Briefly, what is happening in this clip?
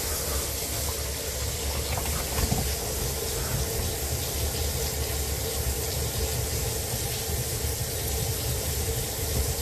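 Kitchen faucet running steadily into the sink, the water pouring down through the sink drain and trap below. The water is running as a leak test of the freshly resealed drain joint.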